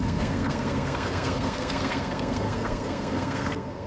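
Water lapping and trickling against the hull of a small aluminium fishing boat, with light ticks and a steady low hum underneath.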